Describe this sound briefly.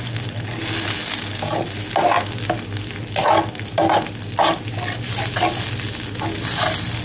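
Blended chilli sambal sizzling in oil in a nonstick frying pan while a spatula stirs it, scraping across the pan in irregular strokes.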